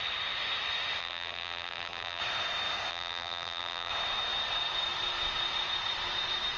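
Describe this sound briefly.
The four CF6 (F138) turbofans of a Lockheed C-5M Super Galaxy running while the aircraft taxis: a steady jet roar with a high fan whine that sinks slightly in pitch.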